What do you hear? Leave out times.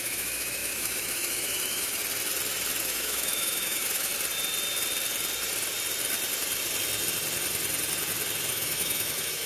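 Electric hand mixer running steadily, its beaters whipping powdered whipped-cream mix with cold milk in a glass bowl so that it thickens. A steady motor whine.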